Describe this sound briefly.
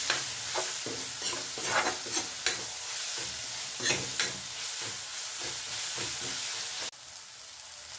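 A masala of onions, green chillies and garlic paste frying in oil in a metal kadai, with a steady sizzle. A metal spatula stirs and scrapes against the pan in repeated sharp strokes.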